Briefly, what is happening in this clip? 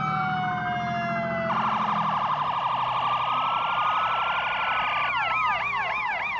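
Several fire truck sirens sounding at once, loud: overlapping slow rising and falling wails and fast yelps, broken by a few short, very loud horn blasts.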